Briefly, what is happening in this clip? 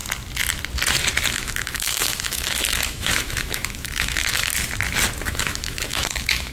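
Soft clay hamburger model being torn apart and squeezed by hand, giving a dense crackling, crinkling and tearing sound.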